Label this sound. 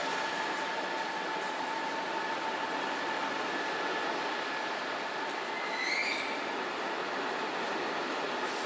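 train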